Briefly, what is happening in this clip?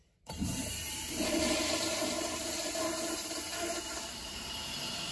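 Two flushes of 1960s American Standard Afwall wall-hung toilets through chrome flushometer valves, both very aggressive.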